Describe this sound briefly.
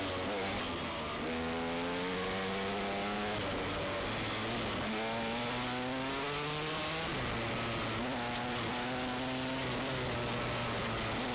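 KTM 125 EXC two-stroke single-cylinder dirt-bike engine revving hard under acceleration.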